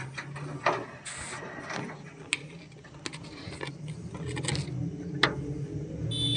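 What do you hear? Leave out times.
Scattered sharp taps and rubbing as a hand handles a wooden nest box inside a wire cage.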